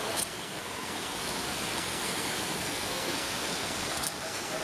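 Steady rush of water splashing from an outdoor garden fountain, with faint voices in the background.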